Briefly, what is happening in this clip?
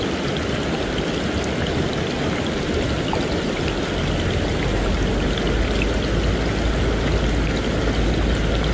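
Steady rushing hiss of water with scattered small ticks like falling drops, from light rain and the flooded water's surface.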